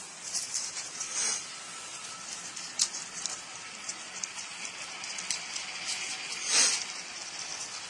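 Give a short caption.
Cardstock paper being folded and pressed by hand: faint scattered crinkles and small ticks.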